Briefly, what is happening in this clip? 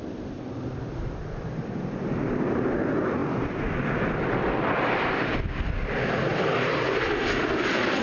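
De Havilland Canada Dash 8-400's twin turboprop engines and six-bladed propellers growing louder on approach and passing low overhead.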